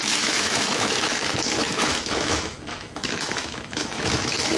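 A motherboard in its plastic bag being handled and laid into its cardboard box: plastic rustling and crinkling with many small clicks and taps, busiest in the first couple of seconds and then sparser.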